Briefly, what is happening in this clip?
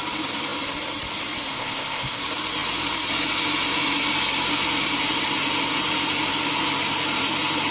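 Band sawmill blade running and cutting lengthwise through a teak log: a steady, loud whir of the blade in the wood.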